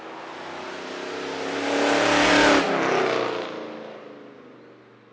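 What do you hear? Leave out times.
2006 Mustang GT's 4.6-litre V8 on long-tube headers and straight pipes, with no catalytic converters, passing at speed.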